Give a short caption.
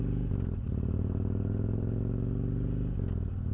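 Harley-Davidson V-twin motorcycle engine pulling away and accelerating, its pitch rising through each gear.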